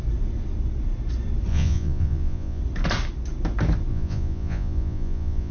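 A few knocks and clunks as the plastic chainsaw body is set down on the wooden workbench and parts are handled, the sharpest about two and a half seconds in, over a steady low background rumble.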